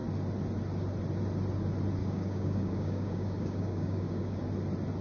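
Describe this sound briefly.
Steady room noise: a constant low hum under an even hiss, with no distinct sounds standing out.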